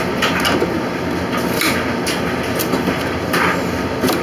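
Small kitchen knife cutting apple wedges in half on a ceramic plate: a string of irregular clicks and taps as the blade goes through the apple and meets the plate, the sharpest knock about one and a half seconds in.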